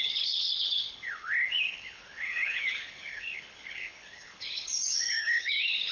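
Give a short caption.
Several birds chirping and calling in a busy, overlapping chorus of short high phrases, with brief lulls now and then.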